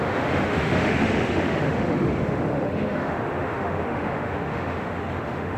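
Small sea waves breaking and washing up a sandy beach: a steady surf hiss that swells about a second in and eases off a little toward the end.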